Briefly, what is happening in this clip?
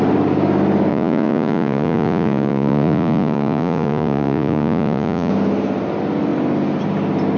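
Small fishing boat's diesel engine running in the lock, a loud, steady low drone.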